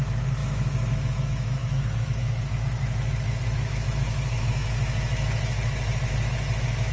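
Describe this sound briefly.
Chevrolet ZZ430 small-block V8 crate engine in a 1967 Camaro, idling steadily with a deep, even burble and no revs.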